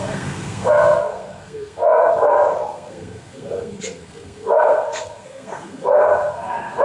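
A dog barking: about seven short barks at irregular intervals, some in quick pairs.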